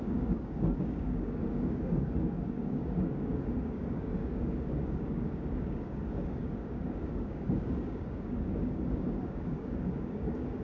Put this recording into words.
Barcelona, Metrofahrt von Liceu nach Sants Estacio, 21.10.2009